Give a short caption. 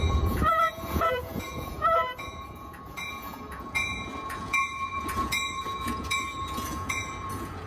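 Santa Fe #108 diesel locomotive rolling in and running alongside, its engine rumbling low.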